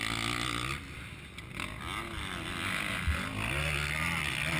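Engine of a 2012 Kawasaki KX450F motocross bike, a four-stroke single, revving under throttle. It backs off about a second in and builds again toward the end.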